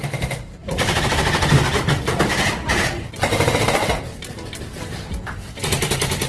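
Airsoft guns firing in rapid bursts, a fast clatter of many shots a second, with a brief pause a little under half a second in.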